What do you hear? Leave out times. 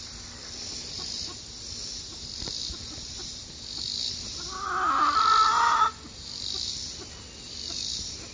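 Chickens clucking and calling in their run.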